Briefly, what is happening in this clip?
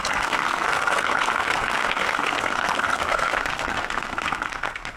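Spectators applauding a marching band.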